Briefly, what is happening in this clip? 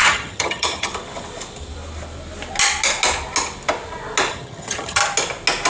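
Metal tools and parts clinking and knocking in irregular bursts as the rear wheel of a motorbike is taken off.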